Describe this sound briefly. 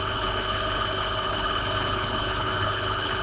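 Small electric pump of a shot-glass dispenser running as it fills a glass.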